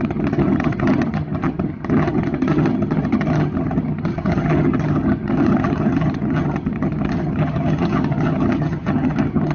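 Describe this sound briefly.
Fireworks display: a dense, continuous barrage of aerial shells bursting in rapid succession.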